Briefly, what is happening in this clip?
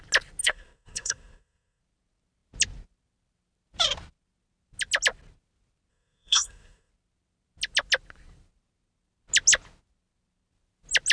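Squirrel monkey calls: short, high-pitched chirps and peeps in quick clusters of two to five.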